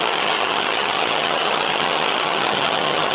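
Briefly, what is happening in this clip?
Ocean surf breaking on a beach: a steady, even rush of waves.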